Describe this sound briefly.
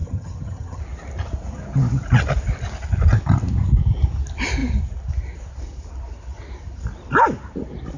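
Corgis at play on grass.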